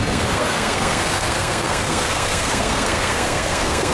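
Steady hissing sizzle of marinated chicken cooking on a wire grill over a charcoal fire, briefly louder at the very start.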